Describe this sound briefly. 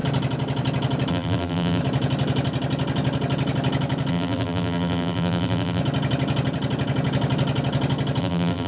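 A boat's engine running steadily at an even speed.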